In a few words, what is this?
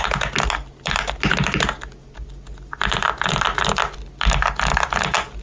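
mechanical keyboard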